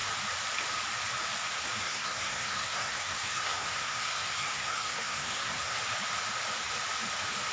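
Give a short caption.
Steady, even rushing hiss with a thin, steady high tone running through it, unchanging throughout.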